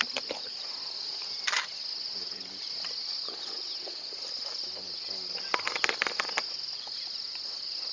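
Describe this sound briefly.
Insect chorus: a steady, high-pitched shrill buzz of crickets or cicadas in the bush. It is broken by scattered sharp clicks and snaps.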